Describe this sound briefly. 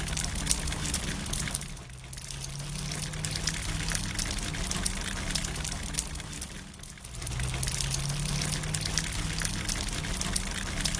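Rain falling on a brick patio and potted plants: a steady patter of many fine drop ticks.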